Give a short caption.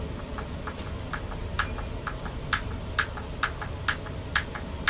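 Hand screwdriver driving a screw through a metal L-bracket into a wooden board.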